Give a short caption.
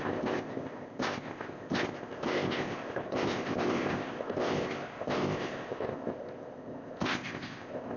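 Luypaers Asiatic Cheetah 100-shot fireworks cake firing shot after shot: a dense, overlapping string of launches and aerial bursts with no real pause.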